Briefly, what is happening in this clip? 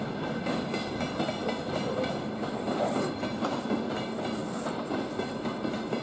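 Freight train hauled by a VL10U electric locomotive passing, its wagons' wheels clattering steadily over the rail joints.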